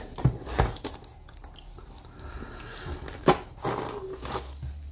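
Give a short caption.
Paper parcel wrapping being torn open and crumpled by hand, in intermittent rustles with a few sharp knocks as the box inside is wrestled with.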